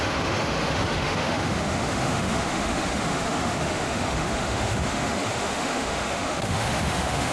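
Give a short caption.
River in flood, fast muddy floodwater rushing.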